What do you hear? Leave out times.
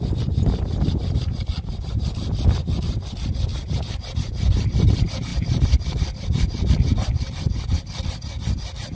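Small hand saw cutting back and forth through a dry tree branch in quick, steady strokes.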